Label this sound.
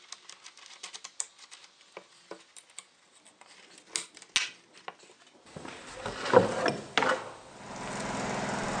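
angle grinder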